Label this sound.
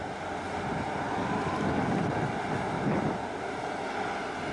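wind and water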